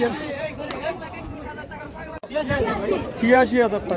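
Men's voices talking and calling over one another in busy outdoor chatter, with a brief break about halfway through.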